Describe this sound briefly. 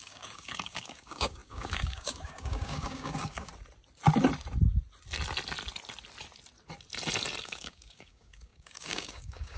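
Bare hands digging into and scooping wet clay mud, in irregular bursts with short pauses between them.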